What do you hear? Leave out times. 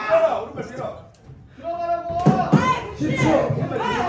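Voices calling out and shouting around a kickboxing ring, too jumbled to make out.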